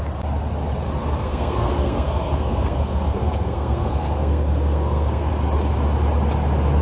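Steady rumble of highway traffic, cars and trucks going past.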